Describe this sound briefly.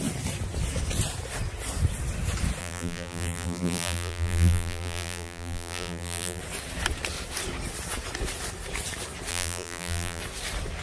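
Wind rumbling on a handheld phone microphone outdoors, with the small knocks of footsteps and handling as the camera is carried.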